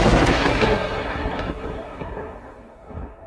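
Thunderclap: a sudden loud crack that rolls into a long rumble and fades away over several seconds, with a couple of smaller rumbles near the end.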